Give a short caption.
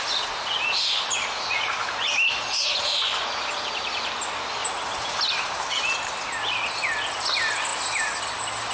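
Natural ambience of steadily flowing water with many small birds chirping and calling over it.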